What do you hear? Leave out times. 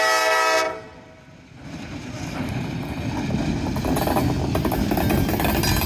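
1952 Alco RS-3 diesel locomotive's air horn blowing for a road grade crossing.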